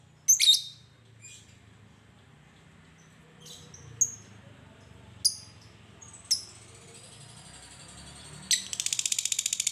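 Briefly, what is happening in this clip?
Fischer's lovebird calling.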